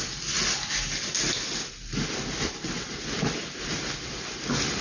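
Thin plastic packaging rustling and crinkling irregularly as hands handle and open it.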